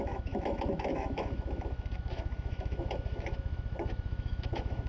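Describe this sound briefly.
Badly worn Briggs & Stratton lawn mower engine running with a steady low putter.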